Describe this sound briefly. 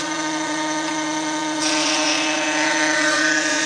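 Jointer's cutterhead running with a steady whine.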